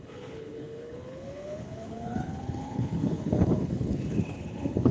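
Electric scooter's motor whine rising smoothly in pitch as the scooter accelerates from a crawl, with wind buffeting the microphone growing louder in the second half.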